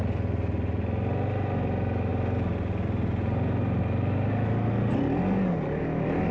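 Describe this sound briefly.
Snowmobile engine running, its pitch rising and falling repeatedly with the throttle.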